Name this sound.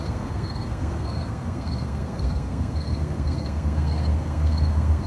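cricket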